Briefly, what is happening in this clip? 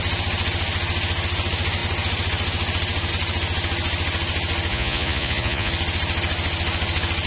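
Band sawmill running steadily: an engine drone with a fast, even pulse under a steady hiss.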